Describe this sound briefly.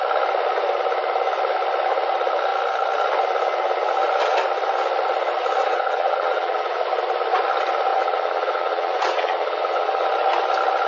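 Diesel machinery running steadily: the engines of a JCB 3DX backhoe loader and an Eicher tractor. The sound is thin.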